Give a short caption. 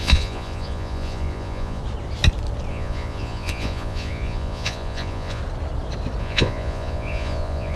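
Pickaxe blows into hard clay soil.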